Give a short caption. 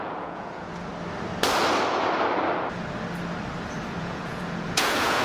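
UTS-15 pump-action 12-gauge bullpup shotgun firing slugs.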